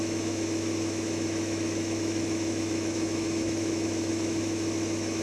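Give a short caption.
Steady electric hum from a remote-control truck, heard from a camera mounted inside its body: one constant tone that does not change in pitch.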